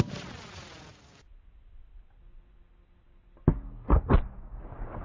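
Lift charge of a firework aerial shell firing from a mortar tube in a rack: one sharp bang with a short ringing tail, cut off after about a second. About three and a half seconds in, the launch is heard again slowed down, as three deep thumps close together followed by a low rumble.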